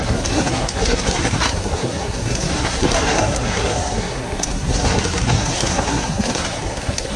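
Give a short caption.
Wind buffeting the action-camera microphone over the tyres of a full-suspension mountain bike rolling fast on loose dirt and gravel, with a constant run of small knocks and rattles from the bike over the rough trail surface.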